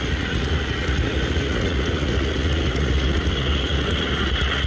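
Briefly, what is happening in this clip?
HO scale model train rolling along the layout's track, heard from a camera riding on the train.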